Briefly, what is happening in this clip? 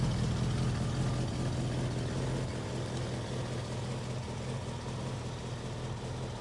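1966 Ford Mustang's original 289 small-block V8 running at low speed as the car rolls past close by.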